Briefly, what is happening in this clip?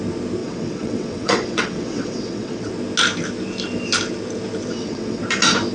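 Metal teaspoon stirring a glass of drink with ice cubes, giving scattered clinks against the glass.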